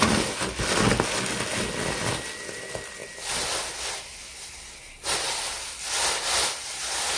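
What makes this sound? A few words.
plastic bag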